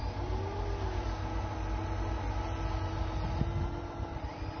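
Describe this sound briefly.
Huina 1/14-scale RC excavators working: their small electric motors whine in short runs that rise to a steady pitch and fall away as the booms, arms and slewing move, over a steady low engine-like drone.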